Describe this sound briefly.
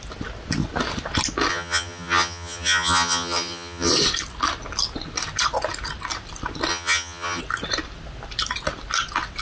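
Close-up eating sounds of instant ramyeon noodles being eaten with wooden chopsticks.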